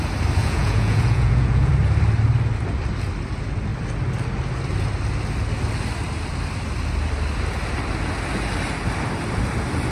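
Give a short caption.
Small sea waves washing against shore rocks in a steady wash.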